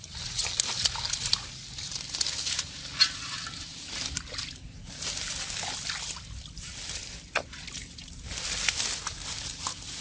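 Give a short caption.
Hands squelching and splashing through wet mud and shallow water, with irregular sloshes and sharp wet clicks, over a steady low rumble.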